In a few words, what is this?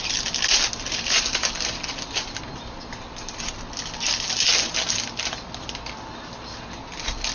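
foil wrapper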